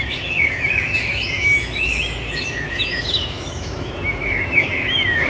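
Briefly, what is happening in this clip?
Several birds chirping and singing at once in a dense, continuous outdoor chorus of short, high calls and trills.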